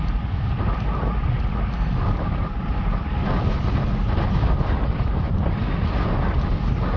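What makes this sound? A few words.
wind noise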